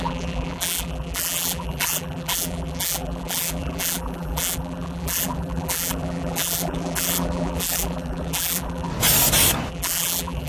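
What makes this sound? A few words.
spray can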